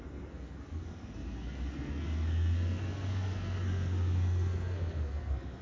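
Road traffic: a vehicle passing, its noise swelling over a couple of seconds and then easing off, over a steady low rumble.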